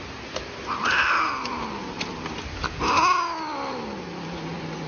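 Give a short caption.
A cat yowls during mating: three long, drawn-out caterwauls that slide down in pitch.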